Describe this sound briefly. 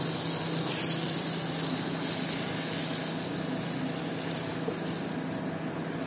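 Water jet from a hose wand hissing steadily as it sprays across a soaked, foamy rug, over the steady hum of the pump motor that drives it.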